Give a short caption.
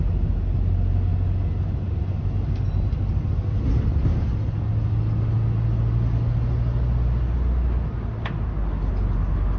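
Volvo B5LH hybrid double-decker bus engine pulling hard under full throttle, heard from on board. Its low note climbs and drops as the bus speeds up and changes gear, over steady road rumble, with a few knocks from bumps or rattles.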